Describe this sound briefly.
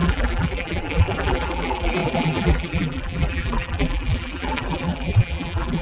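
Mountain bike ridden fast down a dirt singletrack: wind buffeting the handlebar-mounted camera's microphone over tyre noise on dirt, with the bike rattling and knocking irregularly over bumps.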